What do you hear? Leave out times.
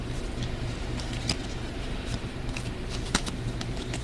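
A stack of baseball trading cards being slid through by hand, one card at a time. Scattered soft clicks and swishes of card on card.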